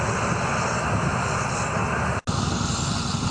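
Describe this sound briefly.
Loud, steady roar of a military landing hovercraft's gas turbines, lift fans and propellers running on the beach, mixed with helicopters flying past.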